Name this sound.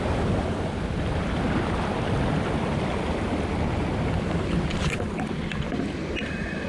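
wind and waves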